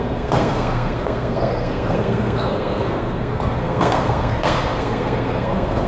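Badminton rackets striking a shuttlecock: a sharp smack about half a second in, a lighter one soon after, and two more close together around four seconds in. Underneath is a steady hubbub of voices in a large sports hall.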